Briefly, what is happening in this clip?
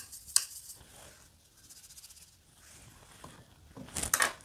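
Watercolour brush swishing and scrubbing paint around in a palette.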